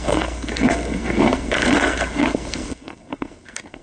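A person chewing spicy seasoned sunflower seeds, with irregular sharp crunches that are loudest in the first three seconds and fainter after.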